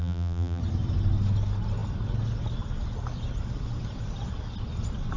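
Fishing reel being cranked against a hooked fish or bird, a faint whir that fades after about a second and a half, over a steady low wind rumble on the microphone. Birds chirp here and there.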